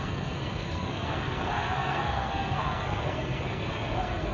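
Freight train of tarp-covered wagons rolling past slowly behind a diesel locomotive: a steady low rumble of wheels on rails, with a faint wavering whine.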